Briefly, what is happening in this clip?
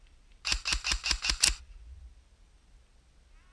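Airsoft gun firing two bursts of rapid full-auto shots.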